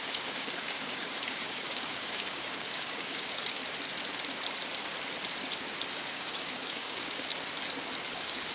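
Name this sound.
stream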